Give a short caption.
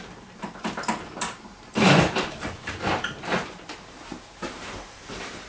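Clicks, knocks and handling noise as a tower desktop computer case is unplugged, lifted and carried.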